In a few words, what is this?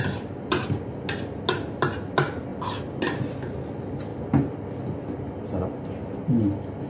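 spoon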